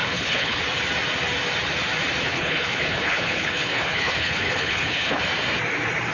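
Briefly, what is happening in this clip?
Band sawmill running: a steady, loud machine hiss and hum.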